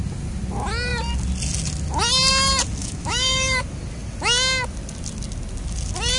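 A cat meowing five times in a row, each call rising and then falling in pitch, the second call the longest and loudest.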